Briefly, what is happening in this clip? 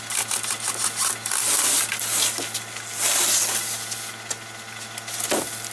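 Wooden frames and plywood sheets being handled: scattered knocks and clicks.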